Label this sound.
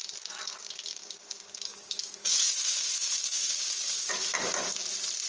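frying food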